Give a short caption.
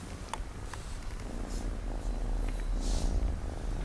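Siamese cat purring steadily, heard very close, with a few short clicks and soft rustles of fur.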